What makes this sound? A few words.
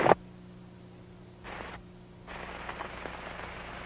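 horse hooves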